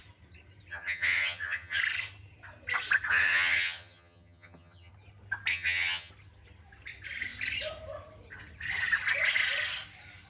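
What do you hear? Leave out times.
A flock of young quail calling in a pen.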